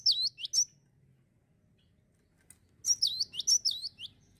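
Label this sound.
tit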